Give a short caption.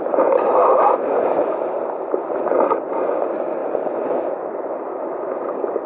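Steady rush of flowing river water.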